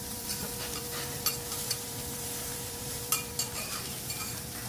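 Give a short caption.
Food sizzling on a teppanyaki griddle, with several sharp clicks of metal spatulas against the iron plate.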